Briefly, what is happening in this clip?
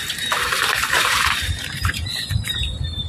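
Footsteps on a bamboo boardwalk.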